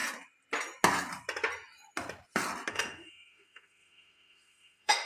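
Metal spoon scraping and knocking against the sides of a steel saucepan as soup is stirred: a run of short clattering strokes, a pause, then a louder clatter near the end.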